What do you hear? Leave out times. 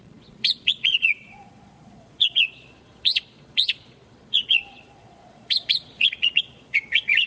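Red-whiskered bulbul singing: short phrases of a few quick warbling notes, repeated over and over with brief pauses between them.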